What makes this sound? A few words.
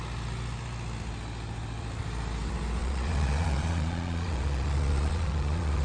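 skidder engine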